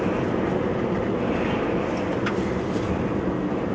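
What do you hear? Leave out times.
A car driving at a steady speed on an asphalt road: constant engine and tyre rumble heard inside the cabin.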